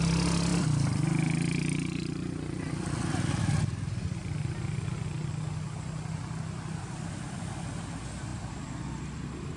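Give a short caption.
A motor vehicle engine passing by.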